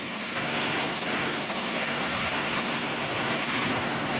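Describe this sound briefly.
Radio-controlled scale Hughes 500 model helicopter running on the ground with its rotors turning: a steady mechanical whir with a high whine that slowly climbs in pitch.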